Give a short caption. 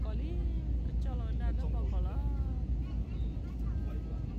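Steady low rumble of an airliner cabin in flight, with a young child's voice calling and babbling over it in short rising-and-falling bursts.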